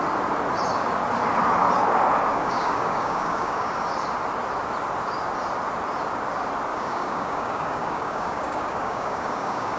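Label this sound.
road traffic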